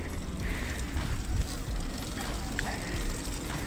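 Wind buffeting a phone's microphone over the rumble of a road bicycle rolling on asphalt.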